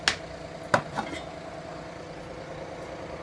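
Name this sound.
hum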